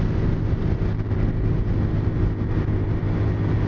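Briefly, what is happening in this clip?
Italika DS 150 scooter's single-cylinder engine running steadily near full throttle at its top speed on the highway.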